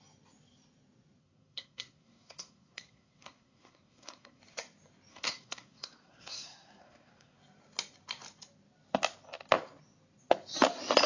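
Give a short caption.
Metal clicks and taps as a small finned aluminium amplifier case is handled.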